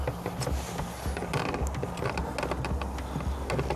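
Irregular clicking and ticking from a carp angler's reel and rod as he plays a hooked carp, over a low steady hum.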